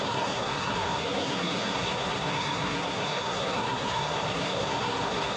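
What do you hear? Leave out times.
Case 430 tractor engine running steadily in deep cold.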